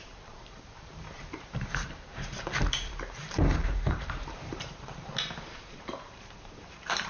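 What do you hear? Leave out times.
A person chewing a mouthful of bagel, with soft scattered mouth clicks.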